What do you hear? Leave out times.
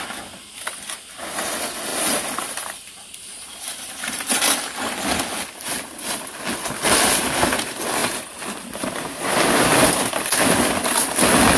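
Irregular rustling and crinkling with many scattered light taps, uneven in loudness.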